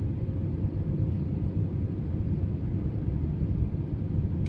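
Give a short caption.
Steady low rumble of an Airbus A320's jet engines and airflow heard inside the passenger cabin during the climb after takeoff, with a faint steady hum running through it.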